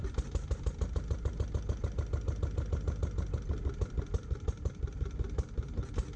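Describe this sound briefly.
Lister D single-cylinder petrol stationary engine running steadily after its restoration.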